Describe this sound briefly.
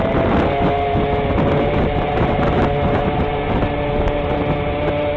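Small motor scooter engine running steadily at cruising speed.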